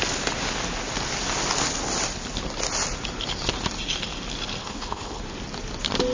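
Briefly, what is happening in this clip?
High-pitched insect stridulation in a meadow.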